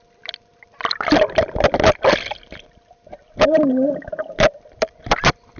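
Lake water splashing and bubbling around a small waterproof camera as it is dunked underwater, loud bursts about a second in and then sharp knocks against the camera. A short wavering tone comes about halfway through, over a faint steady whine.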